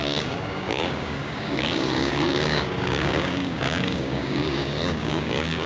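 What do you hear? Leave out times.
Several motocross bikes racing on the track, engines revving up and down as they accelerate and shift gears, overlapping one another.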